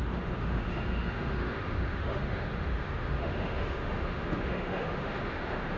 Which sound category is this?
Soundscapes > Urban